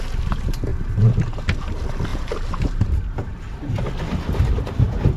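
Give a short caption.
Wind rumbling on the microphone and water against a small boat's hull, with scattered light knocks and clicks.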